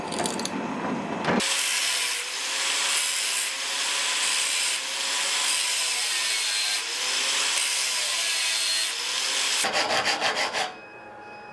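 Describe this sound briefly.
A few sharp hammer taps on a centre punch marking a metal strip.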